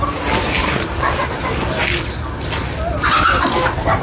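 Chickens clucking, with many short high chirps and one louder call about three seconds in.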